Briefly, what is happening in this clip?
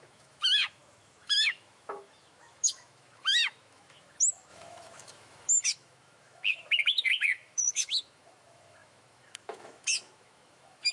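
Oriental magpie-robin (kacer) singing loudly.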